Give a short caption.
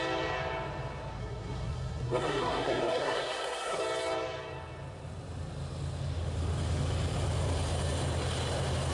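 Approaching Norfolk Southern diesel freight locomotive sounding its multi-chime air horn in four blasts, the third short and the last held longest: the long-long-short-long pattern blown for a grade crossing.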